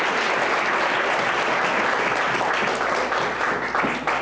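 A roomful of people applauding, dense steady clapping that thins out with a few last sharp claps near the end and then stops.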